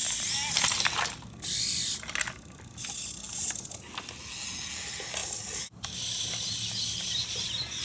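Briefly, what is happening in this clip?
Small electric motors and plastic gearing of a radio-controlled model tractor whirring in stop-start bursts with clicks and rattles as it drives and works its front loader arm.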